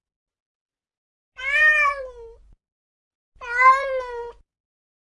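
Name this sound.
cat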